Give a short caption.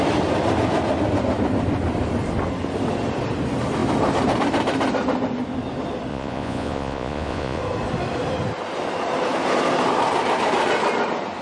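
Double-stack intermodal freight train's well cars rolling past at speed: steady noise of steel wheels running on the rails.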